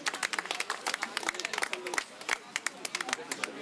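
A small crowd applauding: many handclaps, with voices talking over them.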